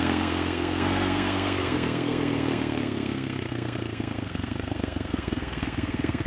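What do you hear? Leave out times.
Sport quad (ATV) engine running under way as it is ridden, its pitch rising and falling with the throttle.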